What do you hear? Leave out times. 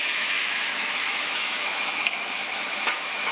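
Bandsaw running steadily as its blade rips a board of wood along the fence, a continuous hiss of cutting with the motor hum underneath.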